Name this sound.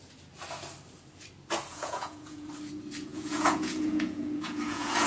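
tiling work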